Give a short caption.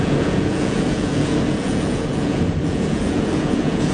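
1985 KONE inclined elevator car travelling up its incline: a steady running rumble with a constant hum underneath.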